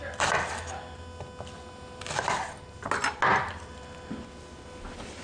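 A knife chopping bok choy on a cutting board: four sharp, unevenly spaced chops, the last and loudest about three and a half seconds in.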